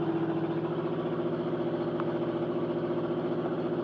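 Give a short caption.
Motorhome engine idling steadily, heard from inside the cab where the engine sits under the cover between the front seats.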